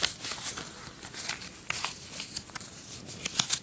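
Small paper instruction leaflet being folded up by hand: faint rustling and crinkling with a scatter of soft crackles, a few sharper ones near the end.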